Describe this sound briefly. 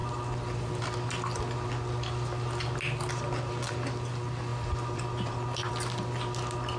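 Close-up eating sounds of two people chewing fried chicken and rice by hand, with a few sharp clicks and taps from handling cardboard food boxes.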